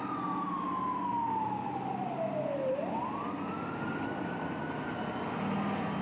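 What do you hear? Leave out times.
Fire truck sirens.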